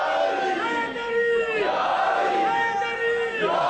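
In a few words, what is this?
crowd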